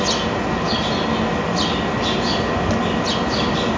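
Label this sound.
bird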